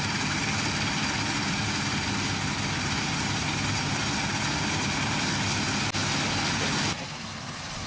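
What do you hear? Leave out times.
1960s Massey Ferguson 400 combine harvester working in standing barley: a steady engine drone with the machinery's clatter.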